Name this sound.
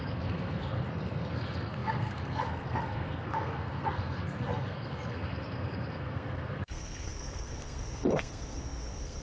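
water drips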